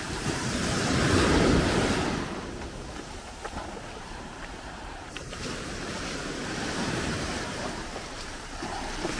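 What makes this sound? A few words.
ocean waves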